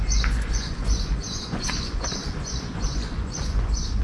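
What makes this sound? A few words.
bird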